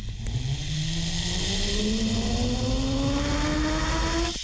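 Zipline trolley pulleys running along the steel cable, a whine that rises steadily in pitch as the rider picks up speed, with wind rumbling on the helmet-mounted microphone. The whine stops abruptly near the end.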